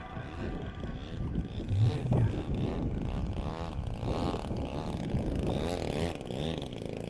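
Radio-controlled model aircraft engine buzzing, its pitch swinging up and down again and again.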